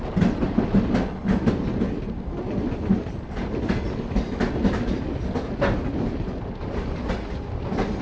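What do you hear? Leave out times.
Passenger train running at speed: the steady rumble of the coaches, with the wheels clattering irregularly over the rail joints.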